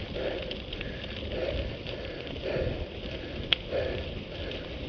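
Mountain bike tyres rolling on a gravel track, with a rider's heavy breathing swelling about once a second. There is a single sharp click a little before four seconds in.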